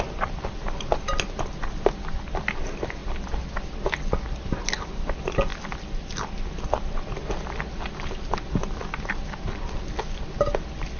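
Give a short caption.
Close-miked chewing and mouth sounds of a person eating spicy curry and rice, with many small sharp clicks and crackles. A metal spoon stirs and scrapes through the curry in a glass bowl.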